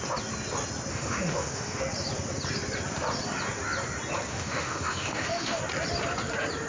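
Birds calling in many short, scattered chirps, some sliding downward, over a steady high-pitched hiss.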